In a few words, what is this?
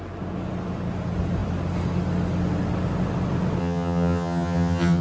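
hydraulic press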